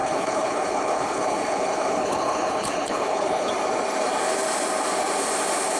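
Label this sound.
hot air station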